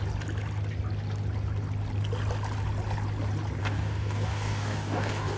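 Seawater washing and trickling against shore rocks, over a steady low hum, with a few faint ticks.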